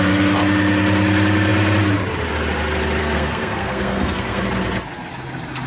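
Heavy diesel engine of a Caterpillar 966F wheel loader running at a steady speed. It eases off a little about two seconds in and drops away suddenly near five seconds, leaving a quieter engine sound.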